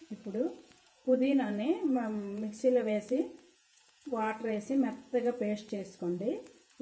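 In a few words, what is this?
frying pan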